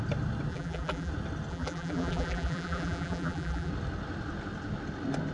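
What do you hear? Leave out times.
A screwdriver working screws out of a ceiling fan's metal motor casing: scattered small metallic clicks and clinks, over steady scrap-yard background noise.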